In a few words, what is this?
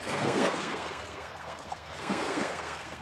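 ocean waves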